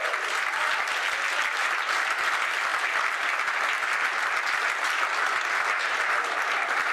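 Audience applause, dense and steady.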